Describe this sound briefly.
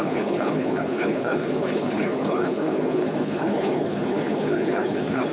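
Cabin noise of a Dash 8-300 on the ground after touchdown: its twin Pratt & Whitney Canada PW123-series turboprops and propellers give a steady drone with a layered hum as the aircraft rolls out and taxis.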